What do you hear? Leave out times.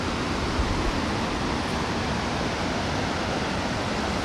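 Rushing mountain river.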